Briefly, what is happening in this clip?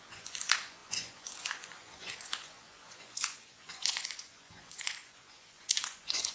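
A spatula pressing and folding sticky, oiled bread dough in a glass container: quiet, irregular wet crackles and squelches as the gassy dough is pulled and deflated.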